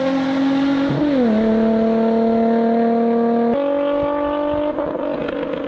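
Nissan 350Z's VQ35 V6 through an aftermarket Tomei exhaust, running at steady revs with a clean, held note: the good-sounding VQ exhaust note. The pitch dips once about a second in, then jumps up abruptly about three and a half seconds in and shifts again a second later.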